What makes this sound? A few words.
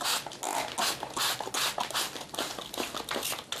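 spray bottle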